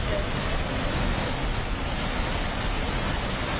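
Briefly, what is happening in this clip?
Rough sea surf churning and breaking against rocks, a steady rushing roar of water, with wind buffeting the microphone.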